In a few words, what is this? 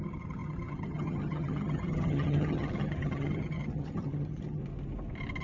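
car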